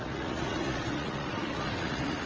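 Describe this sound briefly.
Diesel engine of a fully loaded light dump truck working hard as it pulls away over rough, muddy ground.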